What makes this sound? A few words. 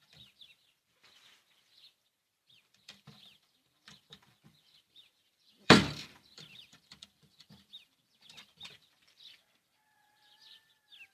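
knock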